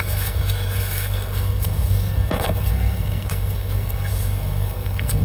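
Small handling noises on a tabletop with plastic specimen vials: one sharp click about two seconds in, a lighter tap about a second later, then a low rubbing rumble near the end, over a steady low hum.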